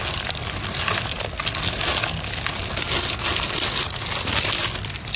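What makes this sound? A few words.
food preparation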